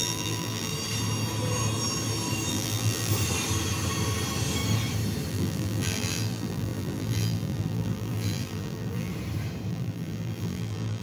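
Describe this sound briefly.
A freight train of double-stack container well cars rolling past. There is a steady low rumble of wheels on rail, with thin, high-pitched metallic squealing from the cars.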